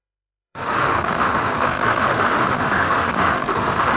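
Steady road and wind noise inside a moving vehicle, starting suddenly under a second in after a short silence.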